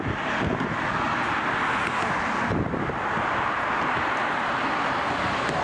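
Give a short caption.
Wind buffeting the microphone over a steady low rumble of vehicles, with no distinct clanks or horns standing out.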